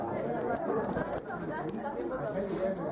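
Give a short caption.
Many voices talking at once without a break: a room full of people chattering.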